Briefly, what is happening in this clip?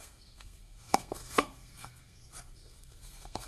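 Hands kneading warm rice-flour dough in a stainless steel bowl: irregular soft slaps and knocks as the dough is pressed and pushed against the metal.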